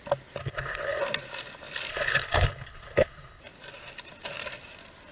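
Handling noise from a dashcam knocked loose in a crash and lying in the dirt as someone picks it up: a few light knocks and rustling, then one sharp knock about two seconds in.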